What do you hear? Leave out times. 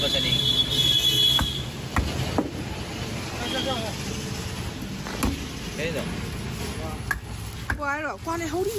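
Heavy knife chopping fish on a wooden block: about six single sharp chops at irregular intervals.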